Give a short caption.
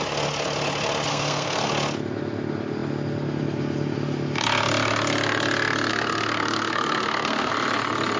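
Tractor-driven Deleks DK-1800 disc wood chipper running off the PTO, a dense rushing noise of branches being chipped over the tractor engine's steady hum.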